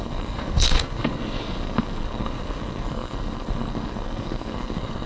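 A loud, brief knock about a second in, then two sharp light clicks, from flicked plastic bottle caps striking and landing.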